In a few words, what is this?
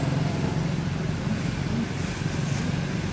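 vehicle engine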